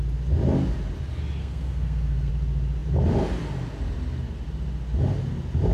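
Mercedes-AMG SL55's 4.0-litre twin-turbo V8, with an exhaust that has no particulate filter, idling and blipped four times at standstill, the last two close together, heard from inside the cabin.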